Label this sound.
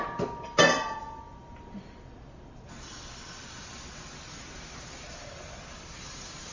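faucet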